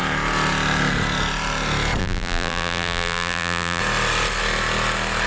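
Cordless DeWalt jigsaw with a metal-cutting blade running steadily, sawing through the Ford Transit's sheet-steel roof panel.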